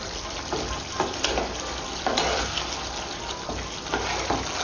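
Soya chunk and potato curry sizzling in a pan over a raised flame while a spatula stirs it, with irregular scrapes of the spatula against the pan over a steady hiss.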